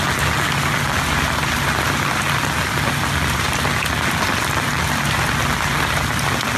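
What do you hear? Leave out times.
Steady rain falling: a constant hiss with a fine patter of drops.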